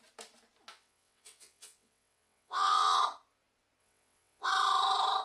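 Pet carrion crow giving two loud caws, each about three-quarters of a second long and about two seconds apart. Before them comes a scatter of light clicks and taps.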